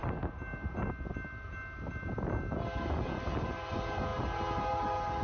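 Freight locomotive's air horn sounding a multi-note chord over the heavy rumble of a passing freight train, with wind buffeting the microphone. The horn grows louder about two and a half seconds in.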